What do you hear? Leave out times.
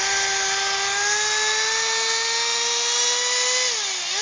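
Kyosho Nitro Blizzard RC snowcat's .11 nitro engine running at high revs.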